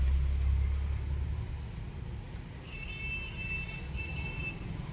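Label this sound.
traffic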